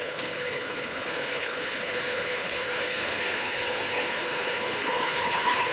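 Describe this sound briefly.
Electric multiple unit train running over a bridge.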